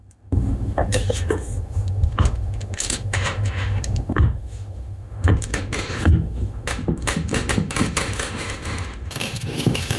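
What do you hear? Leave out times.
Close-up handling sounds of clay work on a tabletop, in several short edited segments: scattered taps, knocks and rustles.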